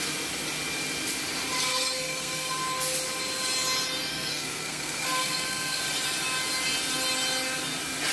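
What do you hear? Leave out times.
Woodmaster four-head CNC mortising machine at work: its spindles run steadily while the bits drill and oscillate mortises into curved wooden workpieces.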